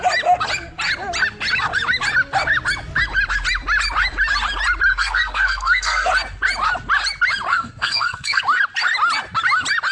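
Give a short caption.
A pack of dogs barking and yapping without pause, many short, high, overlapping barks, as they hold a cornered monitor lizard at bay.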